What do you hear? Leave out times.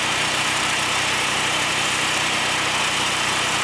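Portable gasoline generator engine running steadily at a constant speed.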